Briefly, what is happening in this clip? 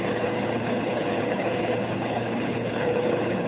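Heavy dump truck's diesel engine running steadily as the truck drives through deep mud ruts.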